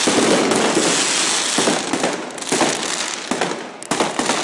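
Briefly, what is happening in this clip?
Fireworks display.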